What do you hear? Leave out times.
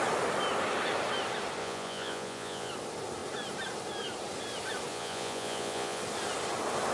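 Ocean surf.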